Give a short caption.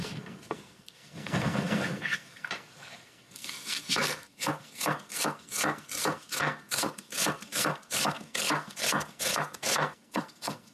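Hand scraping and rubbing strokes: a long run of dense, continuous scrubbing.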